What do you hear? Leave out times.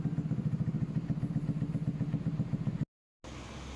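Modified Yamaha NMax scooter's single-cylinder engine idling steadily through an aftermarket brong (open) exhaust, with a fast, even putter that does not rise or fall.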